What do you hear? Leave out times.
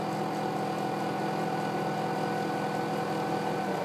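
PWM-driven DC motor with a flywheel spinning steadily, giving a hum and whine made of several steady tones whose pitch jumps up or down in steps several times.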